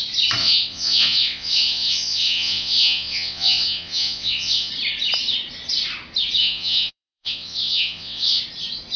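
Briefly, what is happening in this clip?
Songbirds chirping and singing continuously in a dense chorus of short, high calls.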